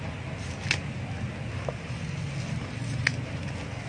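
A few faint clicks and snips of scissors cutting an adhesive strip, over a steady low hum. The blades are gummed with tape adhesive, so they stick and cut with difficulty.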